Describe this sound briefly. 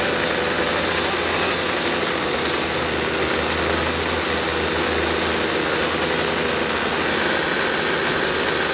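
A kid kart's small engine heard onboard, running at low revs as the kart rolls slowly in line.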